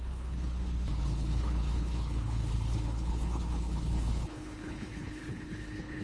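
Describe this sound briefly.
BMW E46 M3's straight-six engine idling as the car is moved at low speed.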